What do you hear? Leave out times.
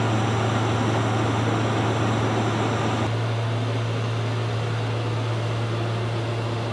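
Steady drone of parked-aircraft and cargo-loading machinery on a C-17 flightline, with a low hum underneath.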